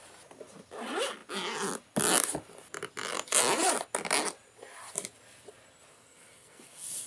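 Zipper on a DJI Mavic drone's grey fabric-covered carrying case being pulled open in several rasping strokes, loudest in the middle.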